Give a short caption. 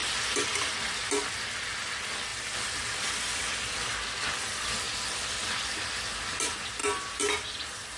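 Chicken gizzards, onion and garlic sizzling in a stainless steel pan as a metal spoon stirs them, clinking and scraping against the pan at irregular moments.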